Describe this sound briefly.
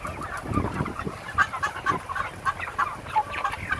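A large flock of broiler chickens clucking and chattering, many short calls overlapping without pause.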